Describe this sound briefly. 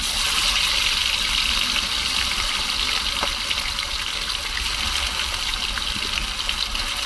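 Fish pieces deep-frying in very hot oil in a pan.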